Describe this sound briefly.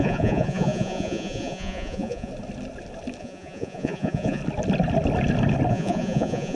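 Scuba breathing heard underwater.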